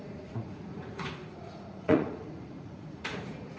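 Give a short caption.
Modular kitchen base-cabinet doors on soft-close hinges being opened and shut by hand, giving about five short clicks and knocks from the doors and hinges.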